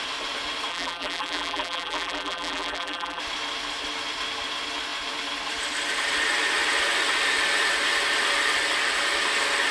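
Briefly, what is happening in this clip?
Metal lathe running with a steady gear whine.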